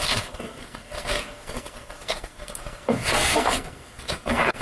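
Steel spoon stirring fermented rice-and-coconut batter in a steel bowl, mixing in salt: faint, irregular scraping and swishing strokes, louder for about a second roughly three seconds in.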